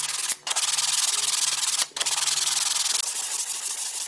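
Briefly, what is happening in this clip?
Sandpaper on a sanding block rubbing along the edges of Baltic birch plywood by hand, a dry scratchy hiss.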